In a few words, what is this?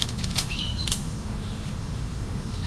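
bamboo pole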